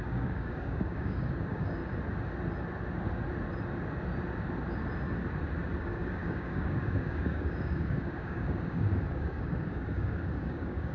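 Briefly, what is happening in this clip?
Siemens P2000 light-rail train running steadily along the track, a continuous rumble of wheels and running gear heard from inside the front of the car.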